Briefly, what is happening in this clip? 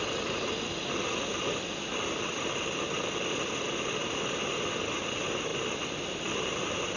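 Steady hiss of steam escaping from the lid of an Instant Pot electric pressure cooker around its float valve as it comes up to pressure.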